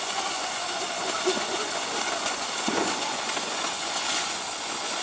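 Ground fountain firework spraying sparks with a steady hiss, with a couple of small pops in the spray.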